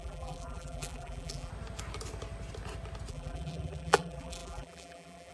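Small clicks and rustles of wires and plastic lamp parts being handled, with one sharp click about four seconds in. Under it a low rumble runs and cuts off suddenly about four and a half seconds in.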